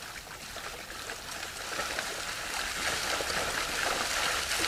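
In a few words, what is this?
water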